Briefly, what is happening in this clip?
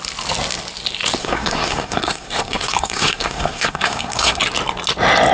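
Close-miked chewing of a giant cheese ball: the crust crunches in irregular crackles between bites.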